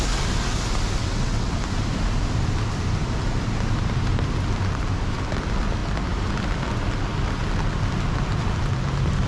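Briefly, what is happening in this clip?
City street ambience: a steady rumble of traffic.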